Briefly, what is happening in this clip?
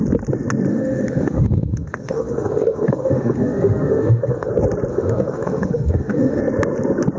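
Muffled rumbling churn of sea water moving around the camera during snorkeling in a swell, scattered with small clicks and crackles.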